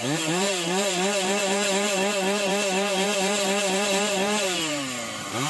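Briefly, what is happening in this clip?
Gas two-stroke chainsaw running at high revs while cutting a firewood log, its engine note dipping and recovering several times in the first two-thirds.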